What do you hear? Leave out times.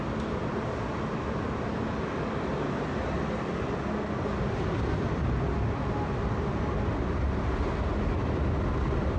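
New York City subway train running along the platform.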